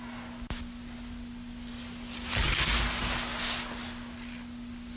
cortina de baño abriendo y cerrando
Cortina de baño vieja.